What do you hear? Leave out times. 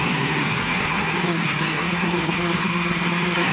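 Caterpillar 428C backhoe loader's four-cylinder diesel engine idling steadily.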